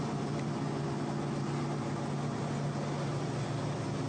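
Steady low mechanical hum, an even drone that does not change.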